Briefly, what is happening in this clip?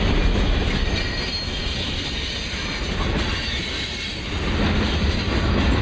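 Freight train of boxcars and tank cars rolling past at close range: steel wheels clacking over the rail joints over a steady rumble, with a thin high wheel squeal at times.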